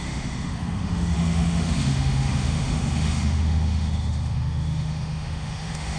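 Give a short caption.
Gas string trimmer's small engine running, its pitch rising and falling slowly with the throttle as grass along a fence line is cut.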